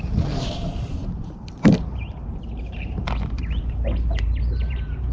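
Fishing line hissing off a spinning reel during a cast, then a single sharp knock about two seconds in. Birds chirp through the rest, over a steady low rumble.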